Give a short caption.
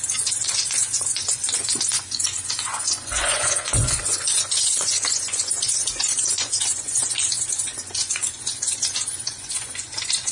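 Hot oil crackling and sizzling in a frying pan as egg-coated potato chops (aloo chops) shallow-fry.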